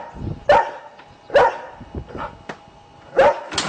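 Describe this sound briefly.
A dog barking, about six sharp barks.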